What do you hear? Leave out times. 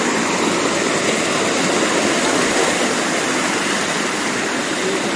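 Waterfall water rushing down a stream.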